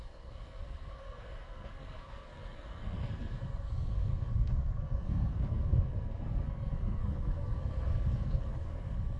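Wind rushing over the microphone of a bicycle rider coasting downhill: a low, uneven rumble that grows louder about three and a half seconds in.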